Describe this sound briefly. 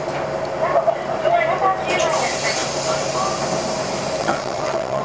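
Cabin sound of a 2013 Hino Blue Ribbon II city bus standing still, its four-cylinder diesel idling.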